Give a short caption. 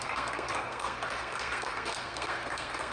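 Scattered hand-clapping applause from performers and audience.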